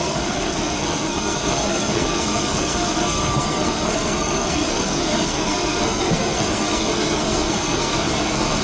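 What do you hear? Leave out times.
Engine lathe running with a parting tool cutting a spinning bronze workpiece under poured coolant: a steady machine whir and hiss with a high, steady whine.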